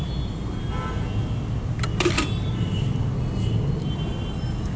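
Steady low rumble of road traffic, with a brief sharp clatter about two seconds in.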